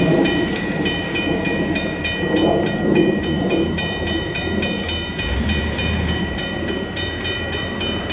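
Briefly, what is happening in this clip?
An approaching lash-up of Denver & Rio Grande Western SD45 diesel locomotives, their big EMD engines running with a steady low drone.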